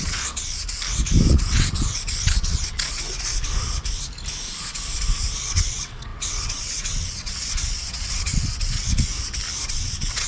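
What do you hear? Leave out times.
Aerosol spray-paint can hissing as paint is sprayed onto a wall.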